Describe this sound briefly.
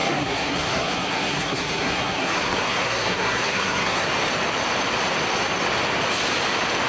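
Truck assembly-line factory noise: a steady, dense din of conveyor and line machinery.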